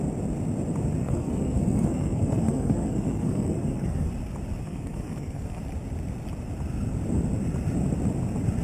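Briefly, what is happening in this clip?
Wind buffeting the microphone over the steady rumble of mountain bike tyres rolling on a dirt trail at speed, with a few faint ticks and rattles from the bike.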